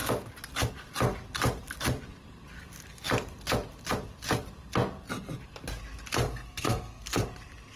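Chef's knife chopping green onions and garlic on a wooden cutting board: a run of sharp chops about two a second, broken by two brief pauses.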